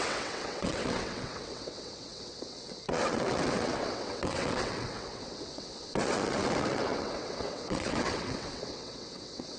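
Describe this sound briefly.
Consumer fireworks cake firing aerial shots one after another, about ten in all.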